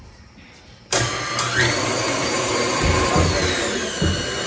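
Electric stand mixer switched on about half a second in, its motor whirring steadily as it mixes cake batter in a steel bowl. A little past halfway its whine glides down in pitch.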